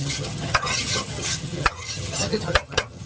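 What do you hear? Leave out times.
Chicken Manchurian sizzling and frying in a wok, a steel ladle stirring and scraping it with frequent sharp clacks against the pan.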